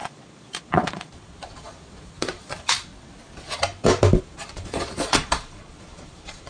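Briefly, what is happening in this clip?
Plastic bottom housing of a Panteon GS270P gaming keyboard clicking and knocking as it is prised loose and lifted off, in scattered sharp clicks.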